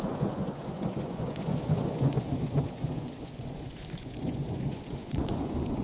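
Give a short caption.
Thunder.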